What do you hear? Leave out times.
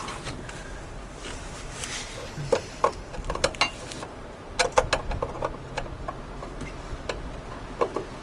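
Scattered clicks, taps and knocks of a screwdriver and small metal parts being handled at the dashboard and door pillar inside a truck cab, irregular.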